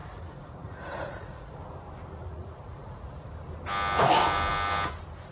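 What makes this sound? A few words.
doorbell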